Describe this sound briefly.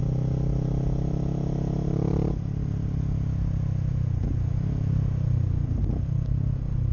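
Honda CB500X parallel-twin engine and exhaust running.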